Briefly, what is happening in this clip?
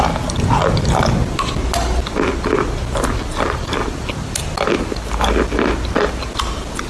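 Close chewing and crunching of sawn chalk: many sharp crunchy bites over a low hum.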